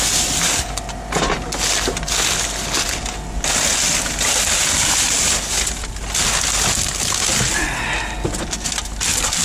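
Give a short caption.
Household rubbish being rummaged through by gloved hands in a wheelie bin: plastic bags and wrappers crackle and rustle constantly, with frequent short knocks as bottles, cans and other containers are shifted.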